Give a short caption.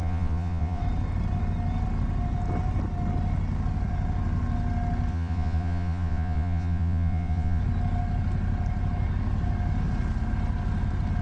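A 2.5 hp Suzuki outboard motor running steadily under way, pushing a 20-foot boat. It is loud, with a strong low hum and a steady whine above it.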